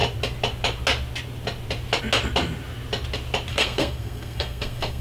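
A rapid, irregular clatter of small hard clicks and clinks, several a second, over a low steady hum.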